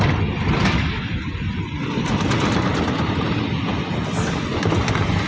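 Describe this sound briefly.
Vehicle driving along a road, heard from inside the cab: a steady low engine rumble under road and wind noise.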